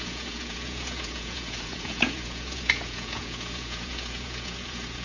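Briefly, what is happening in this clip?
Kimchi pork fried rice sizzling in a nonstick frying pan as a wooden spatula stirs and scrapes through it, with occasional sharp knocks of the spatula on the pan.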